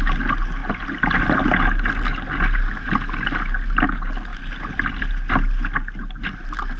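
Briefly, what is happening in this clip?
Choppy water splashing and slapping against the bow of a kayak under way, in irregular bursts, with a steady wind rumble on the microphone.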